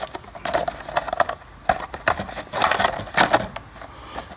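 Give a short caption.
Model helicopter canopy being fitted over the frame by hand: a series of clicks, taps and scrapes.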